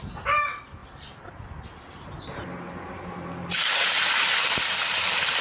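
A chicken gives one short call just under half a second in. About three and a half seconds in, a loud, steady sizzling starts abruptly as wet pieces of cooked rooster fry in hot oil in a wok over a wood fire.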